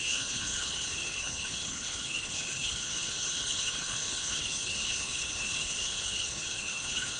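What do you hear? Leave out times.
Small electric motor and rotor of a U13A remote-control toy helicopter whining in flight. The high whine wavers up and down in pitch with the throttle.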